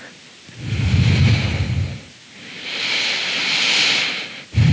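A person breathing slowly and audibly during a held yoga pose: a soft, low rush of air about a second in, then a longer hissing breath, and a louder breath starting just before the end.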